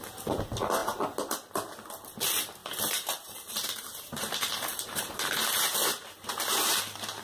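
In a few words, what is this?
paper wrapping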